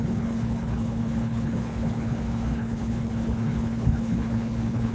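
A steady mechanical drone holding one constant low tone over a pulsing low rumble, with a brief thump about four seconds in.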